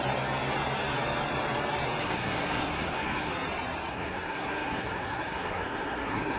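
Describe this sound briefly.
Cars driving past one after another.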